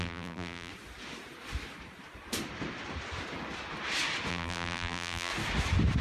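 Steady rushing noise with one sharp knock about two and a half seconds in and a louder swell of hiss about four seconds in, as roofers handle steel roof panels on the purlins.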